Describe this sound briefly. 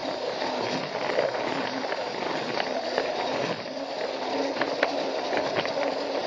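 Plarail toy train's small electric motor whirring as its wheels roll and rattle along plastic track, with scattered sharp clicks.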